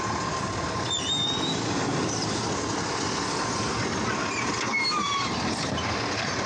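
McNeilus automated side-loader garbage truck lifting a trash cart with its hydraulic arm and tipping it into the hopper. The truck's engine runs under a steady whine, with short metal squeals from the arm and a knock about five seconds in as the cart is dumped.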